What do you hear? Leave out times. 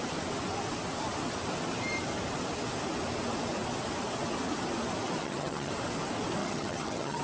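Waterfall pouring into a pool, a steady rushing noise.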